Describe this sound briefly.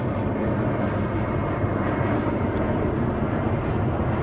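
Airbus A319 jet airliner taking off and climbing out at takeoff thrust.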